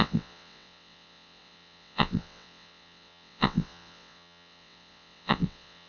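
Four quick double clicks, each a pair of sharp clicks in close succession, spaced about one and a half to two seconds apart.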